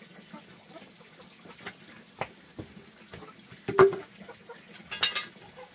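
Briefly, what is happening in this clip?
Light knocks and rustles of a machete and woven plastic sack being handled on a dirt floor.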